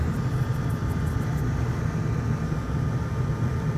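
Steady low hum with a light hiss, with no distinct event: workshop background noise.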